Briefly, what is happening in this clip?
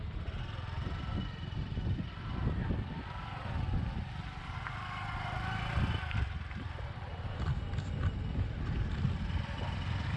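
Bodaboda motorcycle taxi under way: wind rushing over the microphone with the small motorcycle engine running underneath, a steady, loud rumble.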